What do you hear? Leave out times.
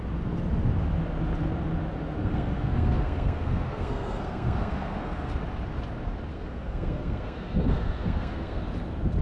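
City street ambience.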